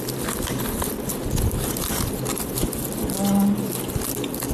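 Plastic mesh bag of garlic bulbs being pulled and picked open by hand: scattered small crackles and rustles of the netting and papery garlic skins. A short hummed voice sound comes about three seconds in.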